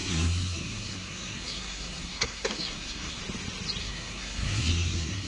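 Toyota Yaris engine idling, heard from inside the cabin as a steady low hum that swells a few times, with two sharp clicks about two seconds in.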